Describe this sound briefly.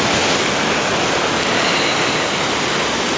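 Small sea waves breaking and washing up a sandy beach: a steady rush of surf that swells louder a couple of times.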